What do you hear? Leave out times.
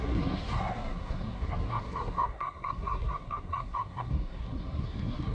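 Paragliding variometer beeping in repeated bursts of quick short beeps.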